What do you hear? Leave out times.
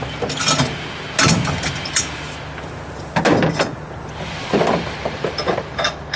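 Irregular metal clicks, clanks and rattles of tie-down hardware being worked by hand: ratchet straps being hooked and tightened on one ATV while a receiver-hitch ATV lock is set on another.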